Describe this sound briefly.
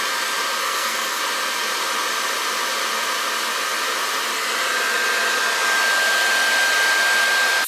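Hand-held hair dryer blowing on a clay pot on the spinning potter's wheel, a steady rushing noise with a faint whine.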